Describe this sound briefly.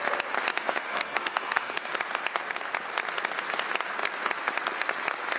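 Audience applauding, a dense steady clapping that eases off slightly in loudness.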